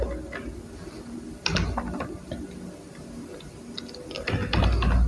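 Computer keyboard keys being typed: a few scattered keystrokes about one and a half seconds in, then a denser run of key clicks near the end.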